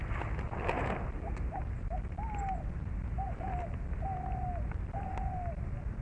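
A bird calling faintly: a few short notes followed by several longer, drawn-out notes that slur downward at the end.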